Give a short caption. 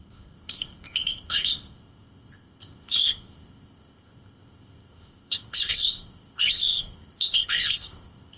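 Female European goldfinch calling in short clusters of high, twittering chirps.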